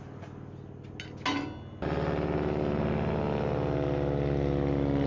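A propeller biplane flying overhead, its piston engine droning steadily. The drone is faint at first and becomes suddenly much louder about one and a half seconds in. A brief sharp sound comes just before the jump.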